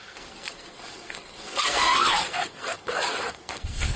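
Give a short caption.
A rock hammering a metal tent stake into hard ground.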